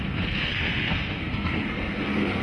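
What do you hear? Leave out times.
A steam-hauled passenger train passing close by, hauled by GWR Manor 4-6-0 7828 Odney Manor.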